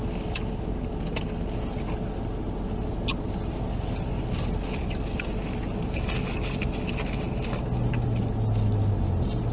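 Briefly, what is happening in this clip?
Steady low hum inside a car cabin with a faint steady tone, over which come scattered small clicks and rustles of eating a steamed bun from a napkin.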